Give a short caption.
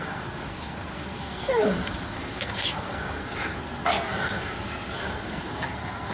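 Insects trilling steadily in the grass, a high, fast-pulsing chirp that never stops. A few faint brief sounds are scattered through it, among them short falling squeaks and soft clicks.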